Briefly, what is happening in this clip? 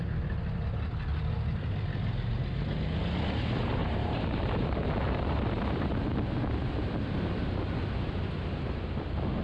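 BMW F900XR parallel-twin motorcycle engine running on the road, with wind rushing over the microphone.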